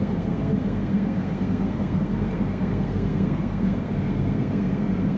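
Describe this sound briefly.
A steady low mechanical hum that does not change, with a faint thin high whine running through it.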